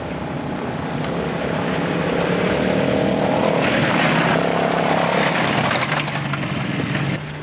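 Quad bike (ATV) engine approaching and passing close by. Its sound grows to a peak about halfway through, with a run of clicks while it is loudest, then drops off sharply near the end as it moves away.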